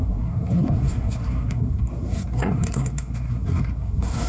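A few faint, short clicks and knocks of handling: a crankbait lure being fixed onto its painting stand and a metal airbrush picked up.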